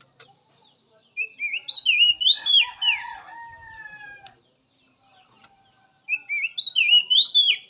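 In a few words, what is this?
magpie-robin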